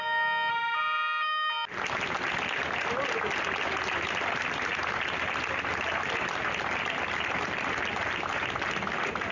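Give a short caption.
Two-tone sirens of several police patrol cars and motorcycles sounding together, each switching steadily between a high and a low note, out of step with one another.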